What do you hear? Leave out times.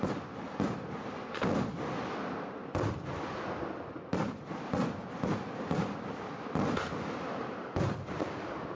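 A Neapolitan-style daytime fireworks battery firing.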